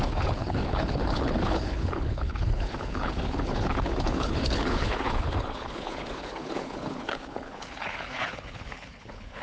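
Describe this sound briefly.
Mountain bike descending a forest dirt trail: wind buffeting the helmet camera's microphone over tyre roar and rattling knocks from the bike over roots and stones.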